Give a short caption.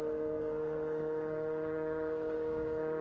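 Yamaha MT-09's inline three-cylinder engine breathing through a Yoshimura R55 slip-on exhaust, running on the road at a fairly steady pace.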